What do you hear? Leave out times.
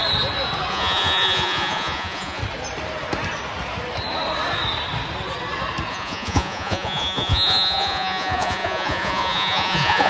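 Indoor volleyball hall: a background of players' and spectators' voices, balls thudding, and many short high squeaks of athletic shoes on the hardwood court.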